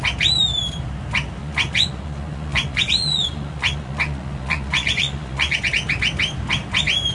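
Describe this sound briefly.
A truck's "Turkish whistle" (sifflet turc) horn sounding many quick whistles that swoop up and hook back down, like bird chirps, over the steady drone of the truck's engine and road noise in the cab.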